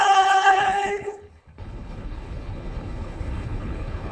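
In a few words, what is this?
city traffic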